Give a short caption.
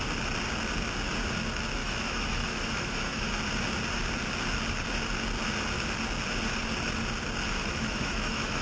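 Offshore racing catamaran running at high speed: a loud, steady roar of engines mixed with wind and rushing spray, without let-up.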